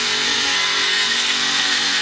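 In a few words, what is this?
power saw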